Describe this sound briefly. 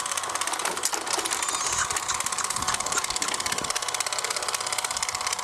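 A small battery-powered toy motor whirs steadily with a fine, fast rattle.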